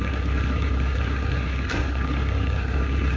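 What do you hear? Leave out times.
Caterpillar 246B skid steer's diesel engine running steadily as the machine is driven into position, its note shifting slightly with the throttle.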